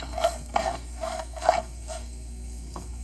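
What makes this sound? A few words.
frying pan stirring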